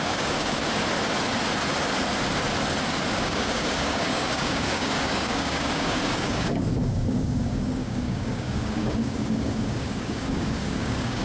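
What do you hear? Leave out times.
Heavy tropical downpour hissing steadily.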